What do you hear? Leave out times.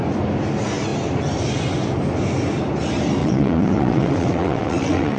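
Inside a moving MTR Island Line M-Train car running in tunnel: a steady rumble and hiss of wheels on rail and running gear, with faint motor tones and scattered clicks.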